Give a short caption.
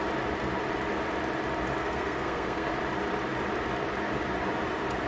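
Two eggs frying gently in a stainless steel pan: a steady soft sizzle.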